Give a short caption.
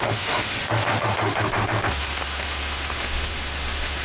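Hand woodworking on sawn pine boards: several runs of rapid, even, short strokes or knocks on the wood, each starting and stopping abruptly.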